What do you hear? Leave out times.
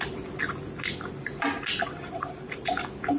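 Close-up eating sounds: wet smacks and clicks of chewing, along with fingers squishing rice mixed with fish curry on a metal plate. They come in irregular clusters over a faint steady hum.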